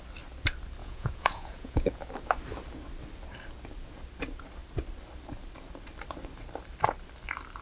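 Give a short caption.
A person biting and chewing madeleines close to the microphone: irregular crisp clicks and crunches of bites and mouth sounds.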